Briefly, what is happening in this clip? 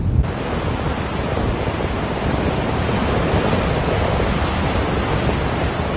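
Ocean surf breaking over rocks and washing back: a steady hiss of foaming water.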